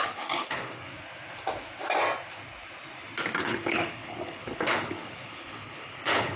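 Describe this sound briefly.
Steel utensils clinking and knocking as cooked chickpeas are scooped from a steel bowl into a mixer-grinder jar: a string of separate clinks.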